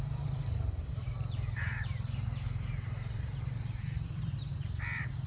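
Rural outdoor ambience: a steady low hum with short bird calls, one about one and a half seconds in and two more near the end.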